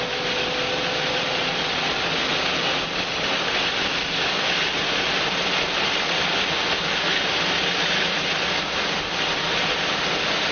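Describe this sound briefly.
Lexus IS300 race car's 3.0-litre inline-six heard from inside the cabin under hard acceleration.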